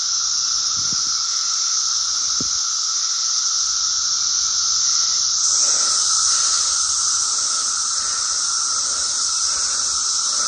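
Chorus of Brood X periodical cicadas: a loud, steady shrill drone that holds without a break.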